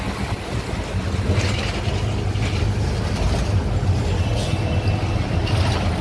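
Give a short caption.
Auto-rickshaw engine running steadily as the three-wheeler drives along, heard from inside the open cab with road and wind noise.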